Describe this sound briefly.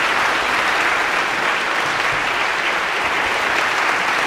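Concert audience applauding.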